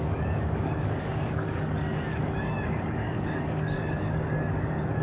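A flock of birds calling: many short, arching calls overlapping throughout, over a steady low hum.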